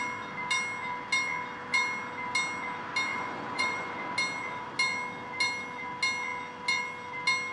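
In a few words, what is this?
crossing bell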